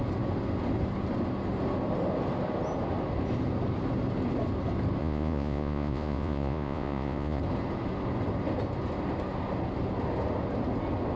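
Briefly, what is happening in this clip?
Tobu 800 series electric train running along the line, heard from inside the front cab: a steady rumble of wheels on rail with occasional clacks over rail joints.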